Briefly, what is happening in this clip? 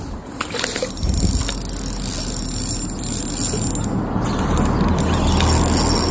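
Spinning reel being cranked to retrieve line.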